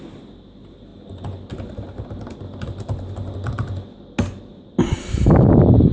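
Keys being typed on a Dell Inspiron 6000 laptop keyboard, a run of light clicks with one sharper key press a little past four seconds. A louder, lower noise follows about five seconds in.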